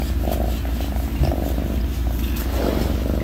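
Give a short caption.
Sphynx kitten purring faintly and steadily while it is being massaged.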